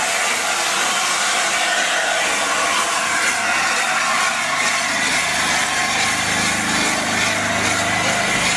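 LNER A4 Pacific steam locomotive 60007 'Sir Nigel Gresley' moving slowly past at close range, giving off a loud, steady hiss of steam, with a low hum joining in past the middle.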